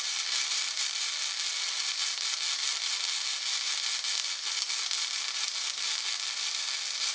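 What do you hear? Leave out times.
Electric arc welding on steel: the steady crackling hiss of the arc as a ring is welded onto a skid-steer bucket.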